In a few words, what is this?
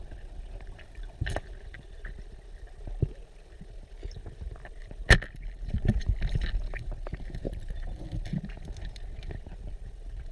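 water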